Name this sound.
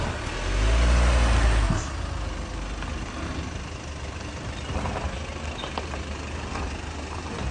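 car engine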